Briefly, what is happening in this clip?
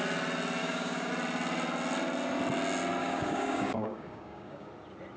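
Engine of a giant-scale radio-controlled de Havilland Tiger Moth model running in flight overhead, its pitch sinking slowly.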